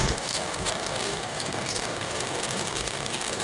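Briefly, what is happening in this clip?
A long 75 cm Maharaja sparkler catching alight at a candle flame, crackling and spitting.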